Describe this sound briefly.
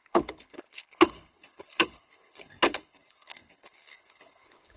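Machete chopping into wood.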